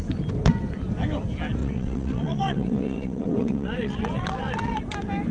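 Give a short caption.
Wind rumbling steadily on the microphone.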